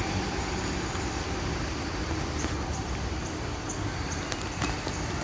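Steady low outdoor rumble with faint hiss, with a couple of sharp clicks near the end.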